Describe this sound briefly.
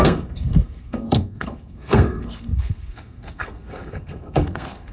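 Several knocks and rattles.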